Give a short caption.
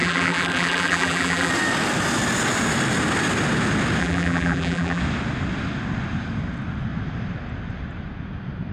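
Airbus A321-231 jet airliner's twin IAE V2500 turbofans spooling up for takeoff.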